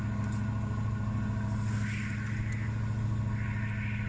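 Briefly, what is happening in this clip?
A lobster boat's engine running with a steady low drone that never changes pitch.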